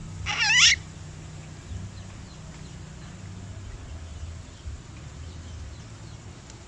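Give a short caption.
Baby monkey crying with short, high-pitched squeals: two early on.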